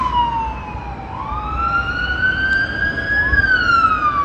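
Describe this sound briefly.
Emergency vehicle siren wailing.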